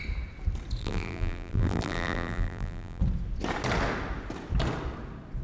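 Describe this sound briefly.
Squash rally.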